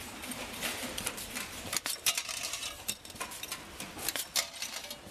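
Metal concealed cabinet hinges and loose hinge parts clinking and rattling as they are handled, an irregular run of sharp metallic clicks.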